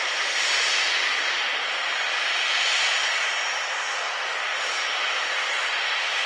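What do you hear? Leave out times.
Cirrus SF50 Vision Jet's single turbofan engine running at idle on the ground: a steady rushing hiss with a faint high whine, swelling and easing slowly.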